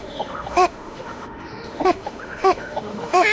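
Duck quacking: about five short nasal quacks spaced roughly a second apart, then a longer drawn-out quack near the end.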